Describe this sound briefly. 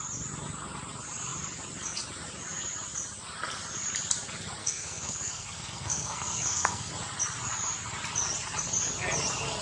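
High-pitched chirping in the forest trees, pulsing evenly.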